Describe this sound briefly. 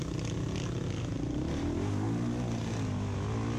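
ATV engine running while being ridden, its pitch rising and falling as the throttle is opened and eased off.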